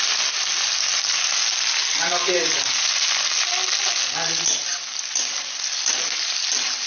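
Green capsicum and onion pieces sizzling steadily in hot oil in a steel kadai, being lightly fried. A steel spatula stirs them, clicking and scraping against the pan several times in the second half.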